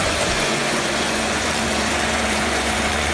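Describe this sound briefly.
Stream water rushing and splashing over rocks in shallow rapids: a steady, even rush of white water.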